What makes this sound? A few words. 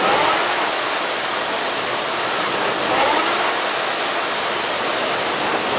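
rowing machine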